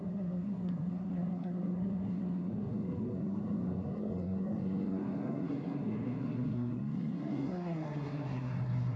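Eight-cylinder Buick V8 of a McLean monowheel running at steady revs, its pitch holding level and then dropping steadily over the last two seconds as the revs fall away.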